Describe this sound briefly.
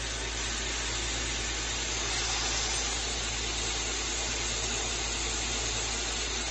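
Belt grinder running with a steady hiss as a 52100 steel knife blade is held against the belt and ground to a convex bevel to thin it.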